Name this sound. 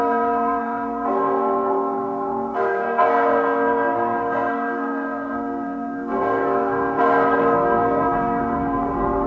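bells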